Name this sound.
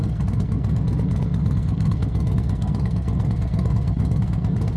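engine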